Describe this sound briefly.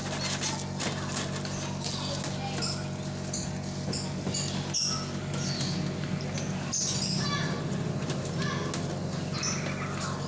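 Small clicks and ticks of electrical wires being handled and fed against a washing machine's plastic casing, over a steady low hum. A few brief high-pitched chirps stand out.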